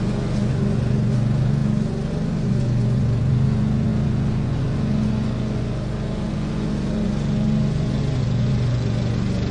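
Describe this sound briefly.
Lawn mower engine running steadily at a constant speed, its hum wavering slightly.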